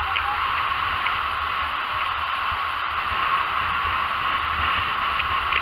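Small wind-driven waves washing onto a sandy shore in a steady wash, with a low wind rumble on the microphone and a few faint clicks.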